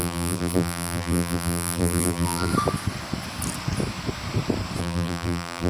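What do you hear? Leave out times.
Low, fluttering background rumble of room noise on the microphone.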